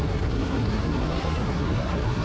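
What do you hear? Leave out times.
Wind rushing over the microphone at riding speed on a Kawasaki Z650 motorcycle, with its 649 cc parallel-twin engine running steadily underneath.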